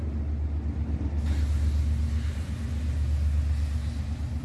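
Diesel locomotive engine rumbling low and steady as the locomotive pulls away along the track, with a high hiss that comes in about one and a half seconds in.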